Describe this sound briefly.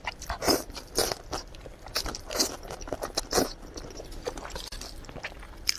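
Close-miked eating sounds: chewing and slurping of wide noodles in red chili sauce.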